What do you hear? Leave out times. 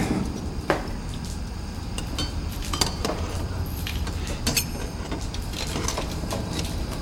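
Scattered light clinks and knocks of small hard objects, about half a dozen, over a low steady hum.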